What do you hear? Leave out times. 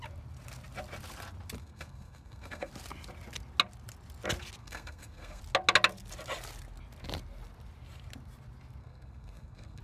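Rustling and crackling of bramble leaves and stems being pushed aside by hand.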